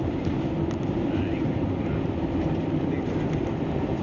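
Steady low rumble inside the cabin of an Airbus A320 on the ground after landing: engine noise mixed with the rumble of the wheels, with a few faint ticks.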